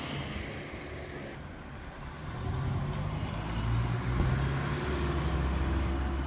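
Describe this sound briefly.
Road traffic passing close by: car engines and tyre noise swell and fade.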